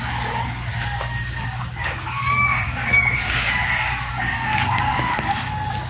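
A rooster crowing faintly, a few drawn-out calls, over a steady low background hum.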